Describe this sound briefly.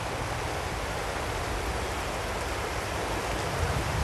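Ak-Buura river water rushing steadily.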